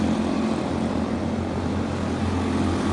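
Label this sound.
race car engine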